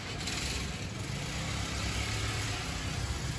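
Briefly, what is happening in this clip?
A car driving past close by.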